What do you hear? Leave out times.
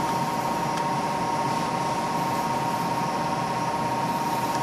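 Steady hum and hiss of aquarium equipment, with a constant high tone.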